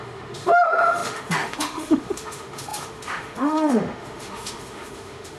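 A dog whining for a treat. A loud high whine with a sharp downward yelp comes about a second in, then a shorter whine that rises and falls about four seconds in, with scattered sharp clicks between them.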